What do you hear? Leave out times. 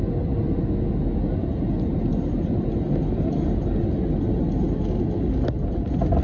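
Jet airliner taxiing, heard from inside the cabin beside the wing-mounted engine: a steady low engine rumble and cabin noise.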